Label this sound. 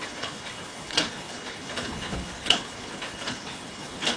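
pendulum clock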